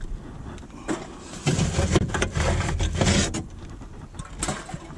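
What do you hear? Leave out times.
Rummaging by hand in a plastic wheelie bin: plastic bags and a paper bag rustling and crinkling, with scattered sharp knocks of cans and bottles.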